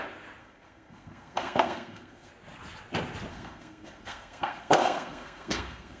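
Padel rally: the ball struck by solid padel rackets and bouncing, a string of sharp pocks about one to one and a half seconds apart, echoing in a large indoor hall.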